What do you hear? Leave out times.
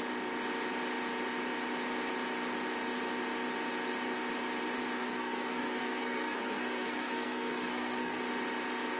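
Steady, loud drone of running ship engine-room machinery, made of several held tones that do not change, with a few faint clicks now and then.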